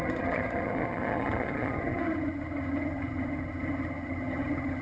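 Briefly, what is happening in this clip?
Racing boat's engine running at low speed, its pitch easing down, rising briefly and dropping again as the throttle changes, with water and wind noise over an onboard camera.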